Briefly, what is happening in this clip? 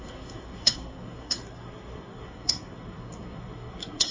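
Metal chopsticks clicking together and tapping on dishes while eating: about a dozen sharp, separate clicks at irregular intervals, over a low room hum.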